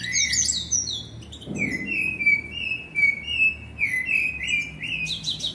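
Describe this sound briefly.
Common blackbird singing.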